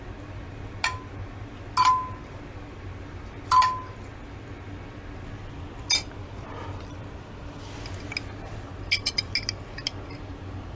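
Metal spoon clinking against glass dishes of soup: several separate sharp clinks, three of them ringing briefly, then a quick run of lighter clicks near the end.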